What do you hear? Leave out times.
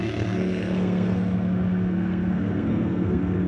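Drag-racing car engines running loud.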